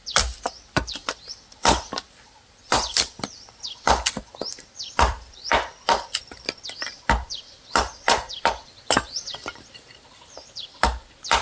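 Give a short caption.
A machete splitting kindling on a wooden chopping stump.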